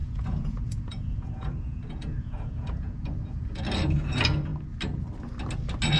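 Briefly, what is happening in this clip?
Irregular metal clicks and clinks of nuts and washers being fitted by hand onto the U-bolts of a Hellwig helper spring on a truck's rear leaf spring.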